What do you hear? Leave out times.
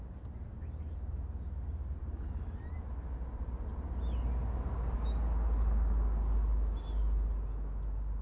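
A vehicle passing on a road.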